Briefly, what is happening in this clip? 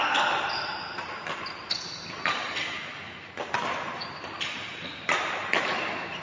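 Badminton rally.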